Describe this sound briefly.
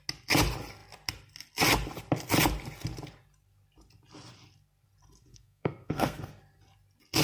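Kitchen knife slicing through a peeled white onion on a wooden cutting board, each cut a crisp stroke through the layers and onto the board. The cuts come in irregular runs with short pauses between them.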